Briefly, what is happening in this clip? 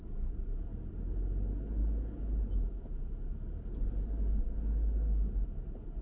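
Car driving along.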